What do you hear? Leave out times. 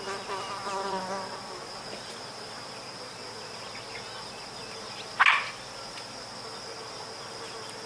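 Summer outdoor ambience: an insect trill holds one steady high note throughout.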